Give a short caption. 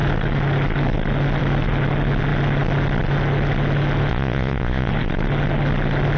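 2016 Kawasaki ZX-10R's inline-four engine running at a steady pitch through its de-catted aftermarket exhaust, the bike cruising at an even speed with no revving or gear changes.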